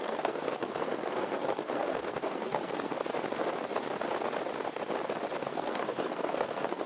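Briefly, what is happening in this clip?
Running sound of a JNR KiHa 40 series diesel railcar heard inside the car at speed: a steady, dense noise of engine and wheels on rail, with fine crackle throughout.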